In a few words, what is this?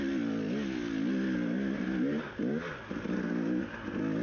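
dirt bike engine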